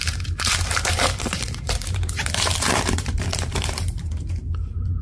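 Trading-card pack wrapper crinkling as it is torn open and the cards are pulled out, dying down about three and a half seconds in.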